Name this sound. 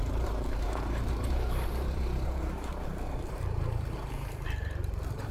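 motorcycle engine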